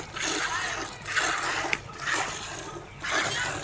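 Hand milking a cow into a metal pail that already holds milk: jets of milk hiss and splash into the pail in a steady rhythm, about one squeeze a second.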